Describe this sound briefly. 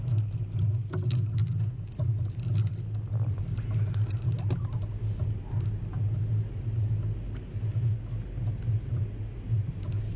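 A steady low rumble, with scattered light clicks and knocks from handling fishing gear in a boat.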